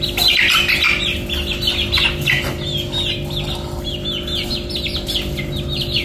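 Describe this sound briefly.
Young white Shamo chicks peeping constantly in short, rapid downward chirps as they crowd in to eat, with a few sharp taps among the peeps and a faint steady hum underneath.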